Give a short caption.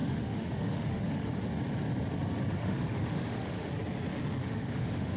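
Epsilon S solid-fuel rocket motor firing on a horizontal test stand.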